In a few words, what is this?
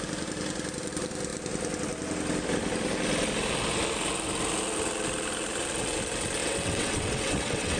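engine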